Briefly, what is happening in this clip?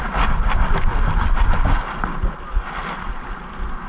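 Handling noise from a spinning fishing rod and reel: scattered small clicks and rubs over a steady outdoor hiss.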